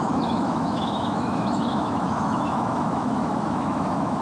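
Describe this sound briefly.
Shallow stream running steadily over weeds and stones, with small birds chirping briefly now and then.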